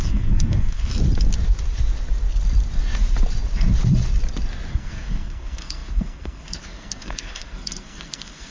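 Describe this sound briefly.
Climbing hardware on a harness, carabiners and gear, clinking and jangling in light metallic clicks as the climber moves up the rock.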